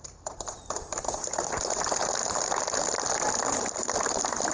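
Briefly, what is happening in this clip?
Crowd of schoolchildren and guests applauding.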